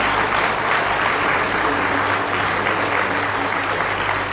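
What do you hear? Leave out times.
Audience applauding.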